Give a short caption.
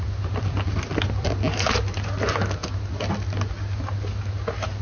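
Plastic shrink-wrap being picked at and torn off a cardboard trading-card bundle box: irregular crinkling and tearing in short bursts, with scattered clicks and knocks from handling the box.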